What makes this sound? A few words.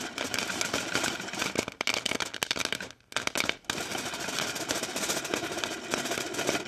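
popcorn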